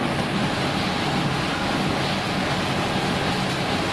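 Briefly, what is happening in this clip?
Bobst die-cutting press and its waste extraction system running: a loud, steady machine noise with a low hum and a faint steady tone, no pauses.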